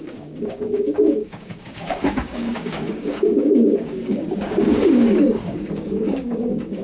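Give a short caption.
Racing pigeons cooing over and over, low wavering coos that overlap one another. Scattered brief knocks and rustles come through the cooing.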